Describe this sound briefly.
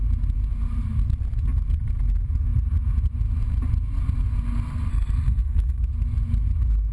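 A 2011 Subaru WRX driven hard on wet pavement: heavy wind buffeting on the microphone with tyre spray hissing and road noise, heard from outside the car.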